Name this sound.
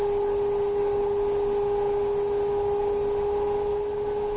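potter's wheel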